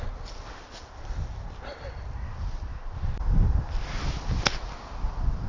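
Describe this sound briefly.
Wind buffeting the microphone.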